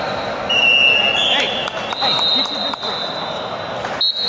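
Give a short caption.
Referee whistles from several mats blowing again and again, short and long steady high blasts at slightly different pitches that overlap, over the chatter of a crowd in a large hall.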